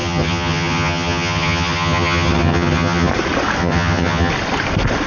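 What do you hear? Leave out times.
Small woodland stream trickling over rocks.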